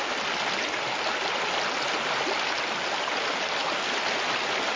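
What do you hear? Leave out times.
Shallow, rocky mountain stream rushing and splashing over stones in a steady, unbroken wash of water noise.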